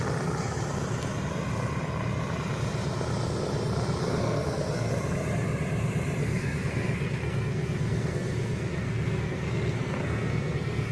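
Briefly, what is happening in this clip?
Boeing B-17 Flying Fortress taxiing on its four Wright Cyclone nine-cylinder radial engines, a steady deep drone with a propeller beat.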